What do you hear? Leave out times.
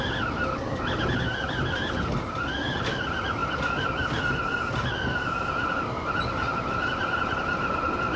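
Kintetsu express train's steel wheels squealing against the rail on a curve, a loud high wavering tone over the steady running rumble of the train.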